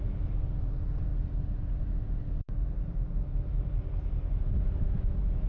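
Steady low rumble with a faint even hum from the research icebreaker Polarstern under way through sea ice, heard on the open deck. The sound cuts out for an instant about halfway through.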